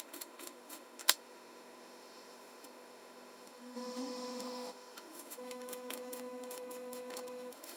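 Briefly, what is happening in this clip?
Irregular sharp taps and clicks of a kitchen knife against a plastic cutting board as raw sausage meat is cut into chunks, with a steady hum underneath.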